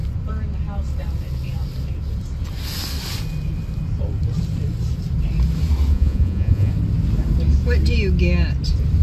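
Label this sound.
jet airliner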